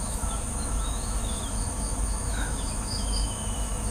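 Crickets chirring steadily in the background: a constant high trill, with a few faint short higher chirps over it.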